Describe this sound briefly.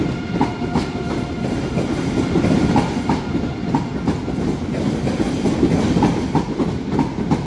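Deutsche Bahn ICE 4 electric train pulling slowly into the station.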